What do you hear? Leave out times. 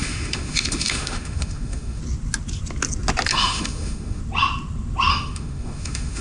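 Scattered small clicks and taps of hands working on low-voltage wiring at a relay, over a steady low rumble.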